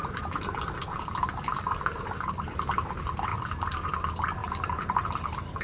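Espresso running and sputtering from an AMA Milano espresso machine's portafilter into a ceramic cup as the top valve is opened, a continuous crackle of many small irregular drips over a low hum.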